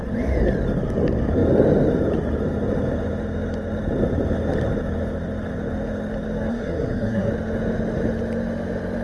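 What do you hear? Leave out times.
Motorcycle engine running at low town speed, heard from the rider's camera over wind and tyre noise on a wet road.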